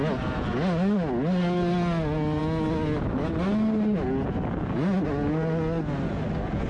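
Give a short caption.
A 125cc two-stroke motocross bike engine revving hard, its pitch climbing and dropping again and again as the throttle is worked and gears change.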